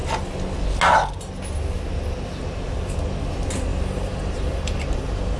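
Metal shower fittings being handled: a chrome shower handset unscrewed from its hose and a brass hose adapter fitted, with one sharp knock about a second in and a few faint clicks after it, over a steady low rumble.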